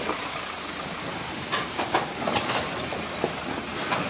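Truck working over a rough mountain road: a steady rushing noise, with a run of short, sharp squeaks and rattles starting about one and a half seconds in.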